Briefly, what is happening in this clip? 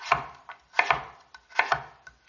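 Chef's knife slicing raw potatoes into fry sticks on a wooden end-grain cutting board: a series of sharp cutting strokes, the blade knocking the board each time.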